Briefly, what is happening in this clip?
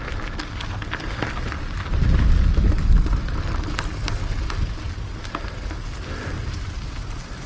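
Tyres of a rigid Raleigh Redux bike rolling over a gravel and dirt trail, crackling with many small clicks and rattles.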